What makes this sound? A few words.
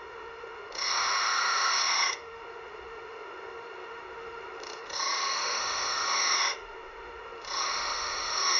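disc sander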